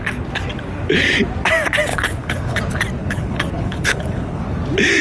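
A person coughing twice, about a second in and again near the end, among short bits of voice and sharp clicks.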